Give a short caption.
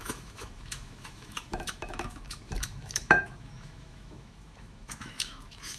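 Close-up eating sounds of boiled crayfish: shells cracking and snapping between fingers and teeth, with wet sucking and chewing. It is a scattered run of sharp clicks and crackles.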